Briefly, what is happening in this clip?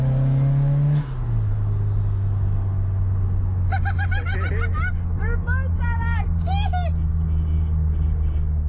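Engine of a modified car heard from inside the cabin while driving.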